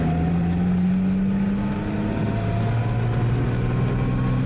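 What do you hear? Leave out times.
Car engine running steadily, its pitch rising slowly as it pulls.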